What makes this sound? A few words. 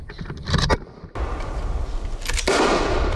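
cannon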